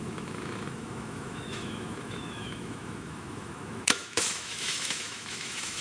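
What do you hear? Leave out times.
A compound bow being shot.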